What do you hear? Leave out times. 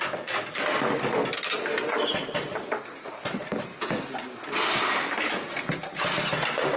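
Table-football play on a Bonzini table: rapid, irregular clacks and knocks of the ball being struck by the rod figures and hitting the table walls, with rods rattling, over background voices.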